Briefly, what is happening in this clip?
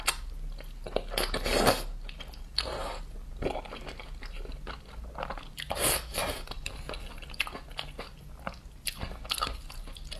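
Close-up eating sounds: thick noodles in sauce slurped and chewed, wet mouth sounds throughout, with several louder slurps at irregular moments.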